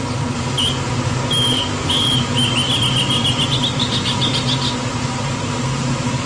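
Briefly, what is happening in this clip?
A small bird chirping repeatedly.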